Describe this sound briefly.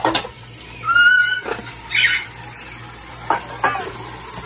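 Kitchen faucet spray running steadily into steel bowls in a sink while a hyacinth macaw bathes. Over the running water come a few short, bending calls from the bird and sharp splashes or knocks as it moves and flaps its wet wings.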